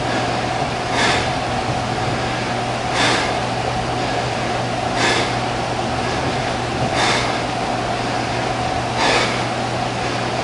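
A man breathing out sharply during push-ups, one short breath about every two seconds, over a steady low hum.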